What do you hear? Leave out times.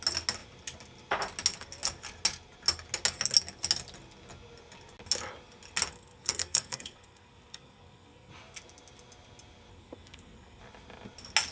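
K'nex ball machine running: plastic balls clattering and rattling through plastic tracks and elements in irregular bursts of clicks.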